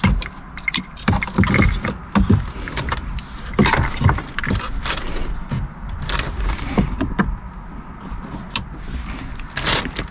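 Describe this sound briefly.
Plastic wiring-harness plugs and loose cables clicking, rattling and rustling as they are handled and fitted together.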